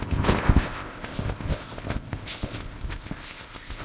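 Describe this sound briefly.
Footsteps crunching in snow, with conifer branches rustling and scraping against clothing and pack as hikers push through fallen, snow-laden fir trees.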